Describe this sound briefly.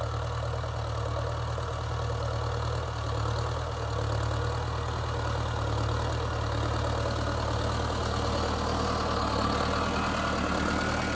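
Mahindra Arjun Novo 605 DI-i tractor's diesel engine running steadily under load while pulling a cultivator through the field.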